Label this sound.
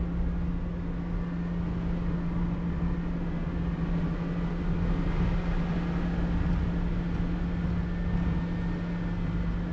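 vehicle engine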